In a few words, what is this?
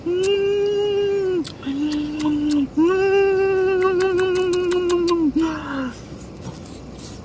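humming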